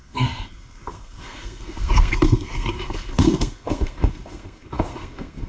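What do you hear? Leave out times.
Footsteps on a hard wood-look floor, uneven taps and low thumps, mixed with the rustle and knocks of things being carried.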